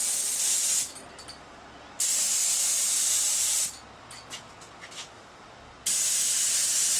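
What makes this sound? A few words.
spray gun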